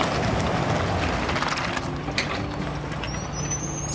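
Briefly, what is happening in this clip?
Dodge Ram pickup truck's engine running on an icy boat ramp.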